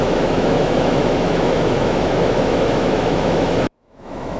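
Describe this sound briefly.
Steady rush of a fast-flowing creek running high after heavy rain.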